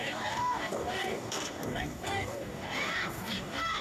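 High-pitched shouts and calls from players and onlookers at a girls' soccer match, with two loud arching calls near the end. A single sharp knock comes about one and a half seconds in.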